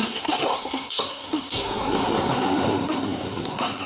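A glass lid and a cooking pot knocking and clinking several times as they are handled, with a steady bubbling hiss of curry simmering under the lid through the middle.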